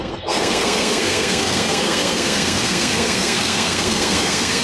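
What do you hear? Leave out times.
Hypergolic rocket engine burning white fuming nitric acid, firing on a static test stand: a loud, steady rushing hiss.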